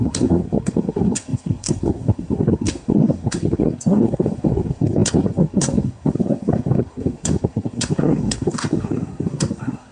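Glossy slime being squeezed and poked by hand: wet squelching with frequent sharp pops and clicks at an irregular pace.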